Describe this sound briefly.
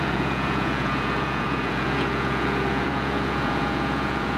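Kubota MX5400 tractor's diesel engine running steadily as it grades loose dirt with a rear land plane and pushes soil into a pile with its front loader.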